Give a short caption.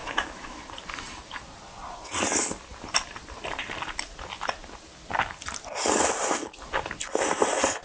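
Close-miked eating of creamy pasta.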